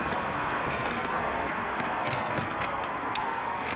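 Steady wind rush over the microphone of a camera on a moving bicycle, with scattered light clicks and rattles.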